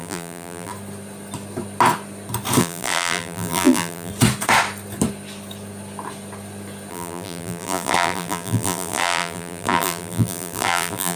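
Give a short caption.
Kitchen knife chopping carrots on a bamboo cutting board: irregular, noisy sharp knocks in quick runs, with short pauses between runs.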